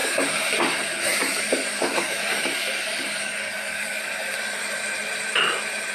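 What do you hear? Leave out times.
A slotted spatula stirring and scraping chopped onion and tomato in an open metal pressure-cooker pan.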